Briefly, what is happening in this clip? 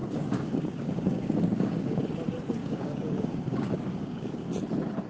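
Steady travel noise of a moving vehicle.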